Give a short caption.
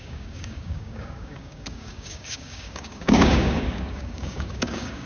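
Solo aikido jo staff kata: light scuffs and clicks of movement on the mat.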